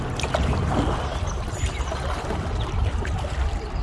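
Kayaks landing at a riverbank: water splashing and trickling around the hulls, with scattered small knocks, over a steady low rumble on the microphone.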